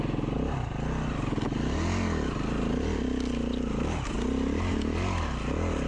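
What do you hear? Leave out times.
Dirt bike engine revving up and down over and over.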